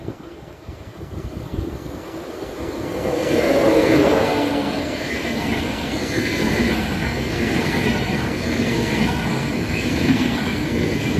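ICE high-speed train passing at speed: the rushing of wheels and carriages builds to its loudest about three seconds in as the front goes by, stays loud through the passing cars, and fades near the end as the tail power car runs away.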